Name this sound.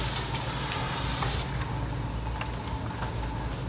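paint sprayer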